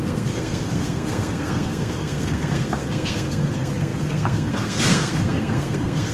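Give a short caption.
Red Line subway train rumbling steadily.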